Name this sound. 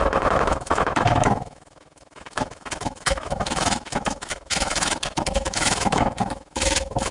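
mallet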